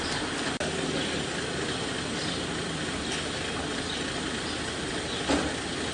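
Military jeep engine idling steadily, with one short thump about five seconds in.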